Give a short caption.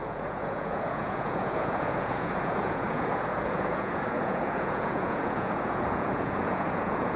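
Steam-hauled passenger train running past and pulling away: a steady rushing rumble of the coaches rolling on the rails.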